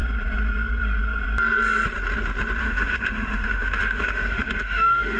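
Kubota BX compact tractor's diesel engine running steadily, picked up by a camera mounted on the loader arm, with a heavy low rumble, a steady high whine over it and a few short knocks and rattles.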